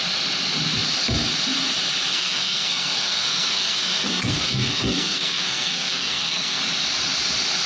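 Small Dremel butane torch burning with a steady hiss, its flame heating a brass airgun transfer port to soften the threadlocker. A few light knocks come through, one early and a small cluster about halfway.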